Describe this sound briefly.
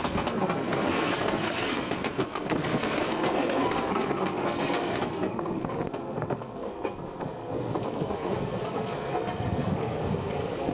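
Southern Pacific No. 2472, a 4-6-2 steam locomotive, and its train rolling right over the microphone: a loud, steady rumble of wheels on rail with clickety-clack.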